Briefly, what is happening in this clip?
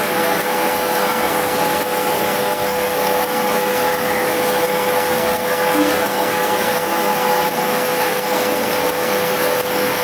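30 W fiber laser marking machine deep-engraving copper: a steady hiss with a constant hum underneath.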